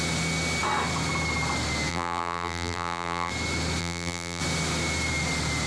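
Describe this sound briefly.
Tractor-mounted borewell drilling rig running, its diesel engine giving a steady heavy drone with a pulsing low throb.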